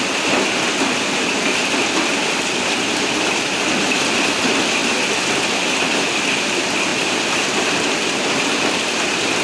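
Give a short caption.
Large hailstones, many the size of ping-pong balls, falling thickly with heavy rain: a loud, steady clatter on the petrol station's sheet-metal roof overhead and on the pavement.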